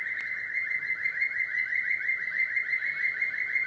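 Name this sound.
finch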